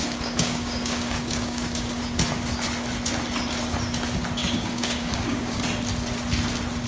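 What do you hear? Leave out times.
A ridden horse's hoofbeats on the sand footing of an indoor arena, an irregular run of soft footfalls, over a steady hum.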